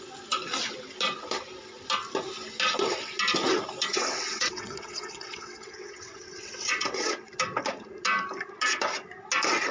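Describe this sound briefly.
A metal ladle stirring potatoes in oil and masala in a steel pot, knocking and scraping against the pot's sides again and again.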